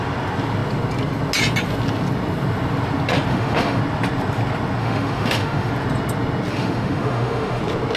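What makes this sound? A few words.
blacksmith hammer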